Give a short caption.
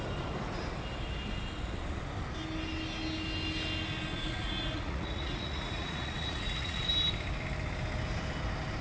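Steady low rumble of outdoor town background noise.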